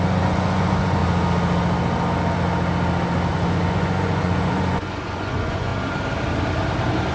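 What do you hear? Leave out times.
KiHa 40 diesel railcar's engine running, heard from an open window of the moving train: a steady, wild engine note.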